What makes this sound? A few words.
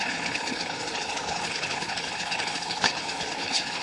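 dirt bike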